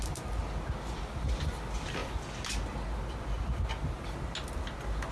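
Scattered light clicks and taps of small metal parts and tools being handled at an electric scooter's rear wheel mount, with one sharper click about two and a half seconds in.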